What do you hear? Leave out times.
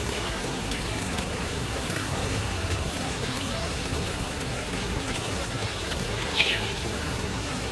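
Steady running water, trickling evenly.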